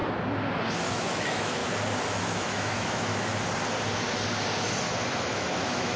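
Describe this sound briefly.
Steady, loud din of a tractor assembly line: an even rushing noise of machinery and air in a large factory hall, with no single event standing out.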